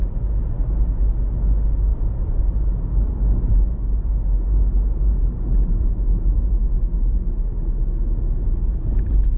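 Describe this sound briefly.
Car driving in city traffic: a steady low rumble of road and engine noise, with a few faint clicks.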